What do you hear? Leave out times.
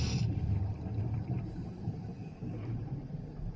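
Scuba regulator breathing heard underwater.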